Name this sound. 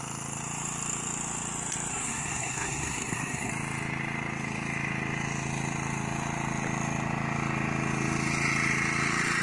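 arc welding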